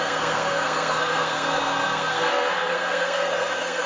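Precision Matthews PM25MV CNC mill cutting aluminum with a 38 mm four-insert face mill at 2500 RPM: a steady mechanical hum of the spindle and the cut. Its low tone shifts about two and a half seconds in.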